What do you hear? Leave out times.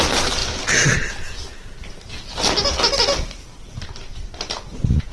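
Christmas wrapping paper crinkling and tearing in bursts as dogs tug and nose at a wrapped present.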